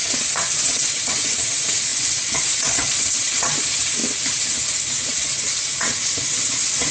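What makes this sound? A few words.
frying food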